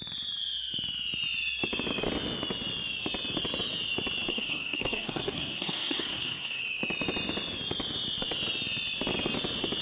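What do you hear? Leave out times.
Grand Slam GS2352GB firework display kit firing.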